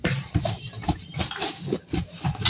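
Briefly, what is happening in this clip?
Hands kneading oiled chapati dough in a plastic bowl: a fast, irregular run of soft slaps and squishes, with knocks of hands and dough against the bowl.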